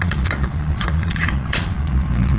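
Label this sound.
hand tools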